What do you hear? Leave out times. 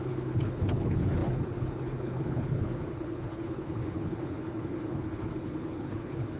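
Steady engine and road noise of a car driving in traffic, heard from inside the cabin.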